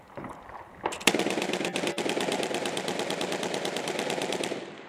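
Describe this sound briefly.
A few scattered single gunshots.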